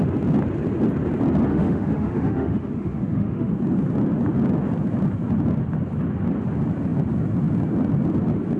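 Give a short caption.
Steady low rumble of wind buffeting the microphone on a moving motorbike, with road noise from the ride mixed in; it swells and eases a little but never stops.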